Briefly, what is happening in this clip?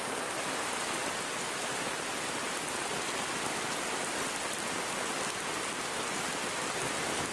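Heavy rain pouring down: a dense, steady hiss of raindrops with no letup.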